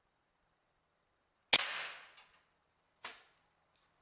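A single shot from a PCP air rifle: one sharp crack about two seconds in that rings away over about half a second. A second, quieter sharp crack follows about a second and a half later.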